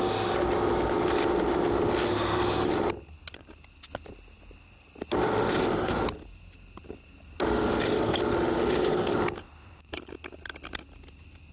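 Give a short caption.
Drill press running and drilling holes in a steel plate, in four stretches with short stops between them.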